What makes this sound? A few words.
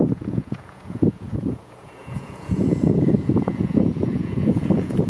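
wind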